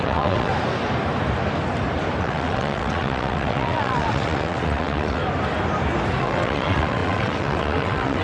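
Steady outdoor street noise with indistinct voices of people talking at a distance, no single voice close or clear.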